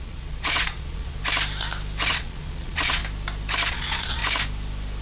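A thin rod pushed back and forth through the bore of a Martina Smokey Wolf airsoft smoke tracer to trip its sensor: a series of short scratchy strokes at an irregular pace, roughly one or two a second, over a steady low hum.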